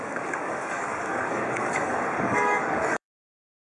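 Steady outdoor noise with a short vehicle-horn honk about two and a half seconds in, then the sound cuts off suddenly a little after three seconds.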